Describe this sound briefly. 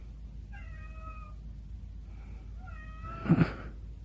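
Cat meowing: four short meows spread out, each with a slight downward bend in pitch.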